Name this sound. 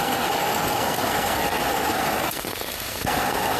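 blowtorch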